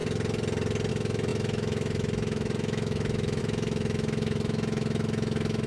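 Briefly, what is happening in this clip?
Small fishing boat's engine running steadily.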